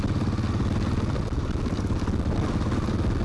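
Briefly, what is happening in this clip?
Honda Dominator NX650's single-cylinder four-stroke engine running while the motorcycle is ridden off-road.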